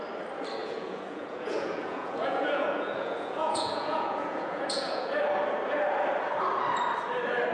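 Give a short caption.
Many voices talking at once in an echoing gymnasium.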